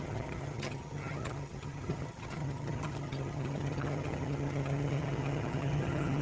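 Motorhome engine and road noise heard from inside the cab, a low hum that grows louder over the last few seconds, with a few light ticks.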